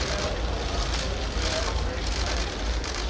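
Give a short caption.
Ambience of a press photo line: a steady low rumble with faint background voices, and short repeated bursts of camera shutter clicks.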